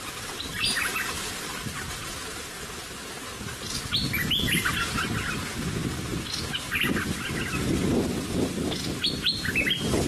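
Streak-eared bulbuls calling: four bursts of quick, short chirps, each note falling in pitch, spaced a few seconds apart.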